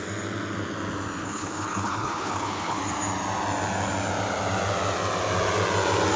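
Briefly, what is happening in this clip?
Propellers of a manned multirotor flying platform running with a steady many-propeller hum.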